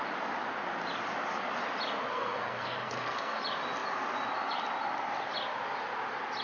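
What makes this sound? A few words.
bird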